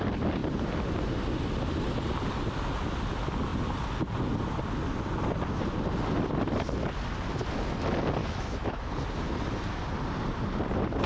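Heavy wind buffeting a camera microphone held out of a moving car's window: a loud, steady rush that is strongest in the low end. It drops off briefly just before the end.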